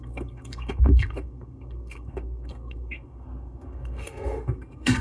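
Close-miked chewing of a mouthful of malatang, with small wet crackles throughout. There is a louder knock about a second in and a sharp clatter near the end.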